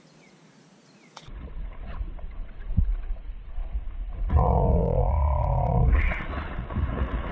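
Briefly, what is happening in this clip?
A hooked largemouth bass splashing and thrashing at the surface as it is reeled in close to the bank.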